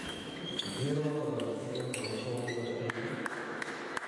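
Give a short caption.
Table tennis ball clicking off bats and the table in a rally, echoing in a large hall.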